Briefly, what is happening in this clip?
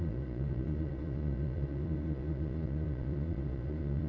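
Boeing 757-300 cabin noise beside the wing-mounted turbofan during the climb: a steady loud engine drone and buzz of several fixed tones over a low rumble of airflow, with a slow regular beat in the drone.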